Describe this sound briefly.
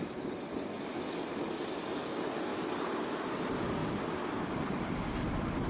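Boeing 747 jet engines at takeoff power: a steady, heavy roar that grows gradually louder.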